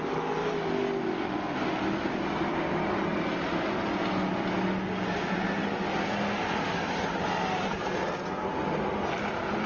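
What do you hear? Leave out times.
Engines of several demo race cars running hard as they race around the track, their pitch rising and falling as they rev and lift, with a steady, loud mix throughout.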